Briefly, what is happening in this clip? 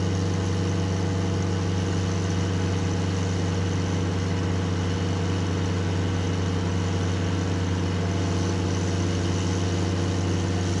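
Caterpillar 336D L ME excavator's C9 diesel engine running steadily under working load as it digs in clay.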